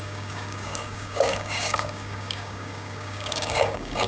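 Chef's knife cutting chorizo sausage on a wooden cutting board: three sharp knocks of the blade meeting the board, the loudest about one and a half seconds in and two close together near the end, with soft scraping between.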